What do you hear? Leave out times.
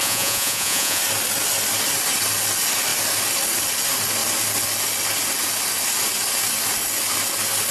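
Wire-fed electric welding arcs crackling and hissing steadily as slip-on flanges are fillet-welded to pipe, over a low steady electrical hum.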